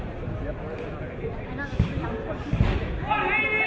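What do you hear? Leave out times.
Spectators calling out in a large, echoing sports hall.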